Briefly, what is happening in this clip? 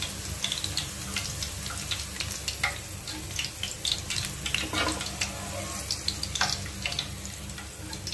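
Hot cooking oil sizzling and crackling in a frying pan where sliced chili peppers are frying.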